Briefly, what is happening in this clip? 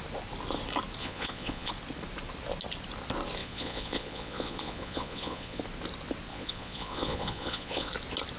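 Close-up chewing and mouth noises of a man eating a slice of pepperoni pizza: irregular wet smacks and clicks as he bites and chews the bread crust.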